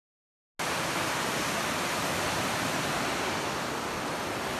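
Steady rush of the South Platte River, starting abruptly after a moment of silence about a second in.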